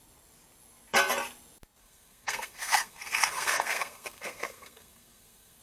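Steel shovel blade scraping and crunching into stony soil: one short stroke about a second in, then a run of scrapes with stones clattering in the middle.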